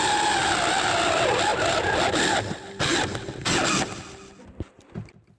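Electric drill boring a small hole into a steel nut welded onto a flat steel strip. The motor's whine falls steadily in pitch as the bit loads up. Then come two short bursts about two and a half and three and a half seconds in, and the sound winds down to silence.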